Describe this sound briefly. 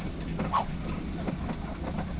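Sprinter motorhome on the move: a steady low rumble of engine and tyre noise.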